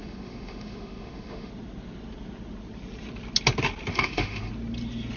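Steady low rumble of a car idling, heard inside the cabin. About three and a half seconds in comes a short run of crackling and clicks as a paper food box and its contents are handled, followed by a low steady hum.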